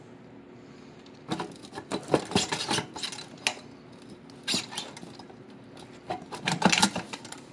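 Metal clinks and scrapes as a kerosene heater's wick and burner assembly is worked loose and lifted off the fuel tank. The rattles come in three bursts, the loudest near the end.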